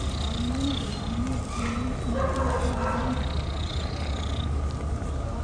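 Tabby kitten purring as it rubs its face against a hand, with a few soft wavering calls in the first half.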